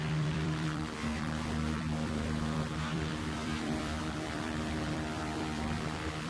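200 W fiber laser rust-cleaning machine ablating rust from a steel bar: a steady hiss over a constant machine hum of several low tones, with no breaks.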